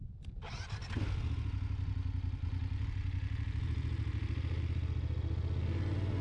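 Motorcycle engine running on the road with wind and road noise, cutting in suddenly under half a second in, with a sharp click just after. The engine and noise grow slightly louder near the end as the bike gains speed.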